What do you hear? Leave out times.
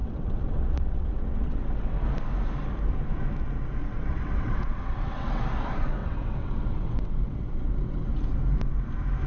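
Car driving on a road, heard from inside the cabin.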